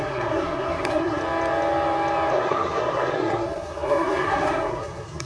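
Multi-chime Nathan K5HR24 air horn on a GE ES44 diesel locomotive sounding a crossing warning: one long blast of several chime tones together, a brief break, then a second shorter blast about four seconds in. A low diesel rumble from the approaching locomotive runs underneath.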